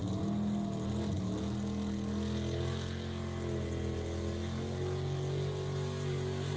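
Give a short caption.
A super stock gas pulling truck's engine running loud at full throttle as it drags a weight-transfer sled. The pitch wavers.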